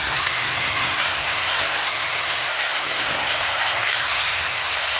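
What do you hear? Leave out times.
Steady rain falling, an even hiss of drops with a low steady hum underneath.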